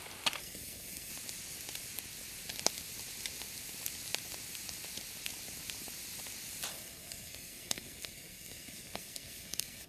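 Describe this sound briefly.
Wood campfire crackling, with sharp pops and snaps scattered irregularly over a steady low hiss.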